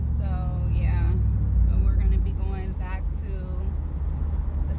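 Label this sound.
car interior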